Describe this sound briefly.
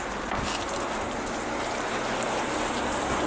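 Long-handled wash brush scrubbing the wet, soapy painted cab of a truck, with a few sharp knocks along the way.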